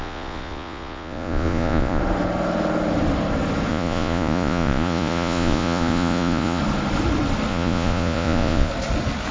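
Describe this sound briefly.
Diesel box trucks driving and turning, engines running under a steady hiss of road and tyre noise.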